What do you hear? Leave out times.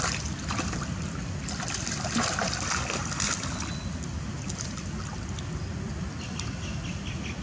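Water splashing and sloshing as long-tailed macaques swim and tussle in a shallow pond.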